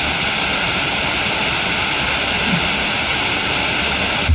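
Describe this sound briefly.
Steady hiss from a recording microphone, with about a dozen soft, irregular knocks scattered through it.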